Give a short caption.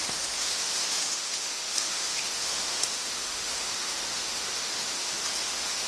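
Steady rain falling on rainforest foliage, a continuous hiss dotted with drips.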